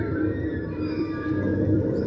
Plaza Simon Bolivar, Valparaíso, Chile - playground swings and train, contact mic
stereo contact microphone attached to the railing around a kid's train